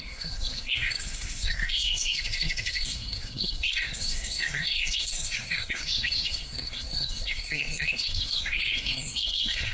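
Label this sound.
birds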